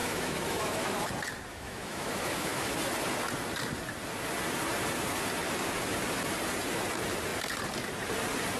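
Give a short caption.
Steady rushing noise of the running screen printing line's machinery.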